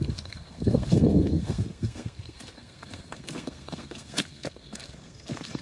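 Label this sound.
footsteps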